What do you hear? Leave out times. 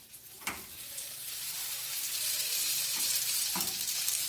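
Oil and an omelette sizzling in two frying pans on a gas stove.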